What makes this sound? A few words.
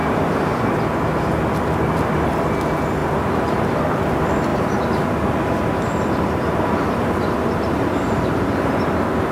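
ambience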